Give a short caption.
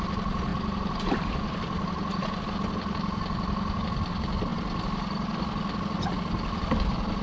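Small fishing boat's outboard engine idling steadily, with a few light knocks from pot handling on deck.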